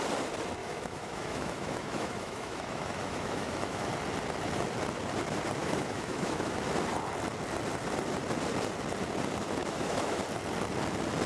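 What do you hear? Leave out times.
Wind rushing over the microphone of a camera on a moving motorcycle, mixed with road and engine noise, growing gradually louder.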